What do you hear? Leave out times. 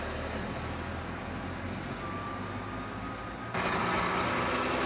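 Volvo heavy truck with a low-loader trailer driving past, its diesel engine running steadily and slowly getting louder as it approaches.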